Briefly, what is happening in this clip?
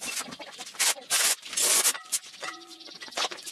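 Hand sanding: irregular strokes of abrasive paper rubbing on a surface, broken by short pauses.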